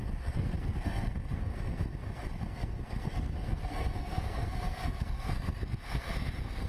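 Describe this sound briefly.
Kawasaki Ninja 400's parallel-twin engine droning at a steady cruise, mostly buried under heavy wind rumble on the microphone and tyre noise from the road.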